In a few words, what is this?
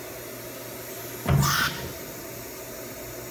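CNC spindle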